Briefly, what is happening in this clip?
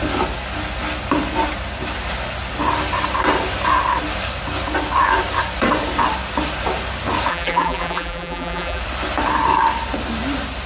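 Chopped onions and chillies frying in a nonstick kadai, sizzling steadily, while a steel spoon stirs and scrapes them with frequent clinks against the pan.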